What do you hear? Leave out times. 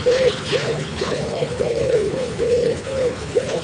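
A pigeon cooing.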